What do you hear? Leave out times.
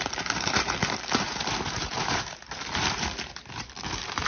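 Clear plastic packaging crinkling steadily with many sharp crackles as a bag of diamond-painting drill packets is handled and unwrapped.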